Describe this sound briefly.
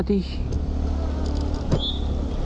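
Motorcycle riding along a wet street: a steady low engine and road rumble.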